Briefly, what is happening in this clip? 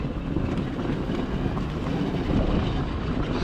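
450 cc four-stroke single-cylinder enduro motorcycle engine running under way, the revs rising and falling with the throttle, with a few sharp knocks from the bike over rough ground.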